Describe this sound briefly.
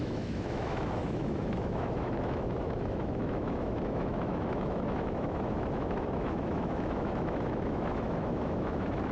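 Car driving along a street, its engine and tyre noise mixed with wind buffeting the microphone.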